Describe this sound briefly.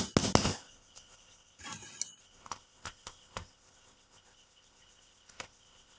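Screwdriver working the terminal screws of a dual-power automatic transfer switch: scattered small clicks and ticks of the tool on the screws and the plastic housing.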